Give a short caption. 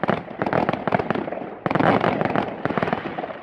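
Fireworks display of multi-shot firework batteries: a rapid, unbroken string of launch shots, bursts and crackling.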